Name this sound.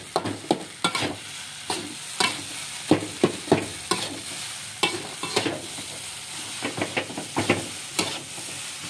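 wok stirring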